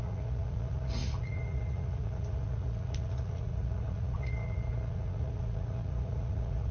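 Steady low hum with no speech. A faint click comes a little past two and a half seconds in, and two brief high squeaky tones come about one and a half and four and a half seconds in.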